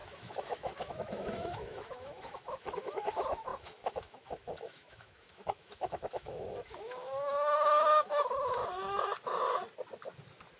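Chickens clucking in short pitched calls, with one longer, louder call that rises and falls about seven and a half seconds in.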